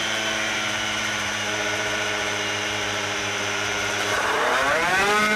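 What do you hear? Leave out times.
Twin-cylinder 188cc two-stroke scooter engine at full throttle on a roller dyno, run through its belt variator.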